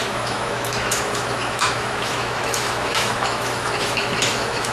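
Close-up eating sounds: soft, irregular wet clicks of chewing and lip smacking, one a little louder about two seconds in, over a low steady hum.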